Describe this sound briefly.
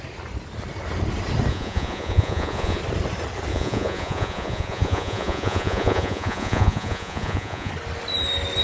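Road traffic noise, an even steady wash of sound.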